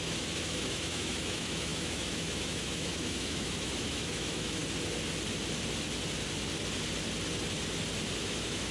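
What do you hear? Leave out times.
A Sea Ray Sundancer cruiser running at speed: the steady drone of its MerCruiser 7.4 inboard engine under the loud rushing and churning of the wake water at the stern.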